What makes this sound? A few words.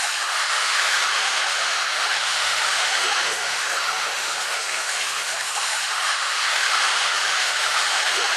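rushing noise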